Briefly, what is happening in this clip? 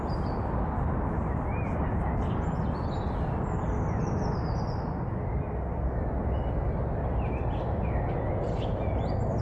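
Birds calling in short scattered chirps and calls over a steady low rush of outdoor background noise.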